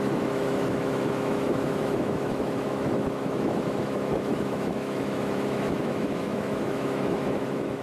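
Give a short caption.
Tow boat's engine running steadily at speed, with wind and water rush.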